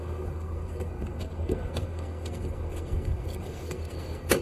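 Small metal clicks and one sharp clank near the end as parts of an old RV baggage-door lock are handled, over a steady low rumble.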